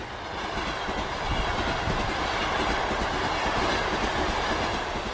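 A train running on rails: a steady rushing noise of wheels and carriages that swells a little in the middle.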